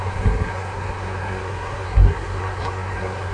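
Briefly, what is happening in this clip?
Steady electrical hum with a faint buzz of fixed tones.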